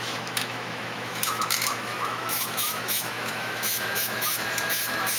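Electric heat gun running steadily, its fan blowing with a faint whine that slowly rises in pitch, used to force-dry fresh primer. Short rattling clicks come in over it from about a second in.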